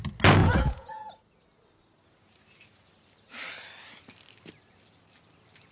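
A dog gives one loud bark lasting just under a second near the start, followed by faint rustling and small clicks.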